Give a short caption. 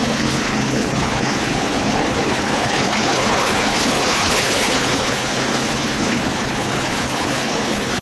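Speedboat engines running hard as the boats cross choppy water, over wind on the microphone and breaking surf.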